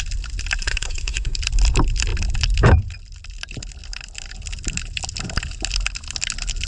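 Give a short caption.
Underwater sound heard through a camera in the sea.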